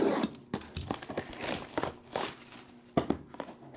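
Shrink-wrap on a sealed trading-card box being slit with a box cutter and torn away. It opens with a loud rip, followed by crinkling plastic and scattered sharp clicks that grow sparser near the end.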